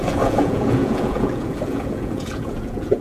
Fleury, France - recording in the rocks
recording the sea in the rocks
Captation ZoomH6
France métropolitaine, France, 26 December 2021, 16:20